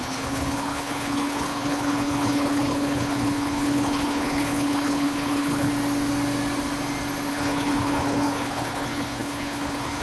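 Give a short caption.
Vacuum cleaner starting up.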